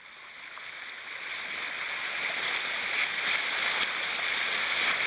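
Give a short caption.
Rushing whitewater of a small creek wave and rapid, a steady loud hiss.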